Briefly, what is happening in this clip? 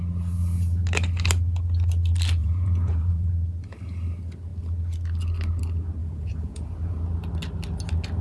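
Scattered small plastic clicks and taps as AAA batteries are pushed into a toy snake's battery compartment and the snap-on plastic cover is fitted and pressed home, over a low steady hum.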